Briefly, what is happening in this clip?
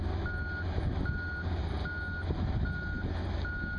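Diesel engine of a tracked one-pass trencher running steadily under load with a deep rumble.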